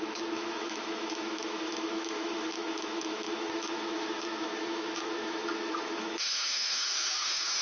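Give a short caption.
An angle grinder grinds the welded steel body of a rocket stove.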